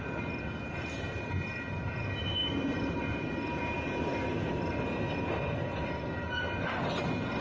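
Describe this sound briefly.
Freight train of autorack cars rolling past: steady rumble of steel wheels on the rails with thin, steady high-pitched tones from the wheels.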